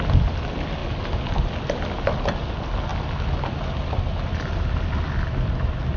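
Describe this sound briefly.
Semi-truck diesel engine running at low speed as the tractor-trailer manoeuvres to back into a dock.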